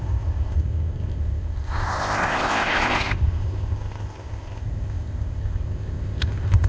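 Car tyre crushing a bag of popcorn: a loud crackling crunch of about a second and a half, about one and a half seconds in. Near the end comes a run of sharp snapping cracks as the tyre rolls over hard crunchy items. The car's low rumble runs underneath throughout.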